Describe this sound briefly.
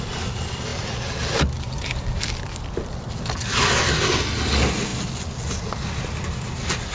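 Blue painter's tape being peeled off a car's headlight surround.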